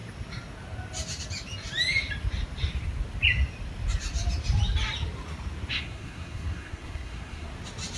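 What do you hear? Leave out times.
Asian koel and other birds calling in trees: scattered chirps and trills.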